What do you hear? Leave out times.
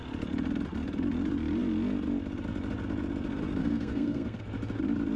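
Dirt bike engine running throughout, revving up in repeated bursts as the throttle is opened and shut, with quieter stretches between, as in slow technical trail riding.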